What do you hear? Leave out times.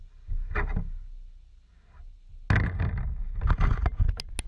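Handling noise close to the microphone: a metal utility knife being put down, knocking and scraping on the hard cover's surface.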